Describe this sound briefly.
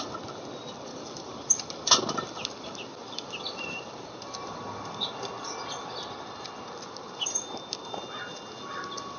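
Small songbirds at a feeder: scattered short, high chirps and call notes, with a few brief flutters and clicks as birds land and feed.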